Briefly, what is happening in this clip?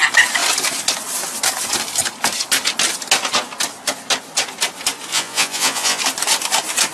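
Caique parrot hopping on newspaper.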